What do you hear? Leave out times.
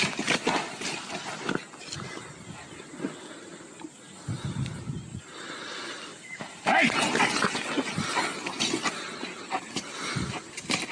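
Low voices and rustling in dry bush.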